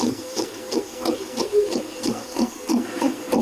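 Scissors snipping through folded satin fabric, a faint short snip about three times a second.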